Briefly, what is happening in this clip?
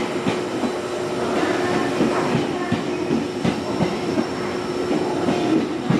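JR E231 series 800-subseries electric train pulling into the station, its wheels clicking over rail joints as the cars roll past. A steady hum runs underneath.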